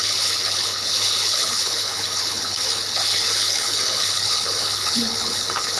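Chopped onion and spices sizzling steadily in hot oil in a non-stick kadai as they are stirred with a spatula, with a few light scrapes. The sizzle cuts off abruptly about five and a half seconds in.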